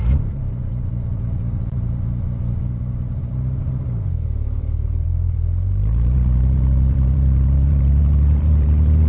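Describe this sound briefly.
1965 Chevrolet Corvair's air-cooled flat-six engine and exhaust pulling uphill under load, recorded close to the tailpipe.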